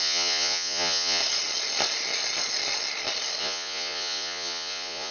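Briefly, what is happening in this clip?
MIG wire-feed welding arc from a Prostormer 3-in-1 welder: a steady hiss full of crackling and popping.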